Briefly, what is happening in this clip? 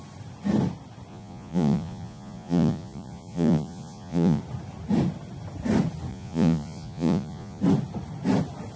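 Steam locomotive chuffing.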